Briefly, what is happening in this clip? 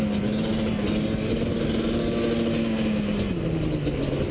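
Quad ATV engine running under way, its pitch rising and falling continuously with the throttle.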